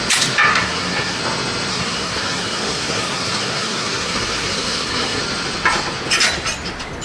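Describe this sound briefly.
Steady running noise of a standing JR EF64 1000-series electric locomotive.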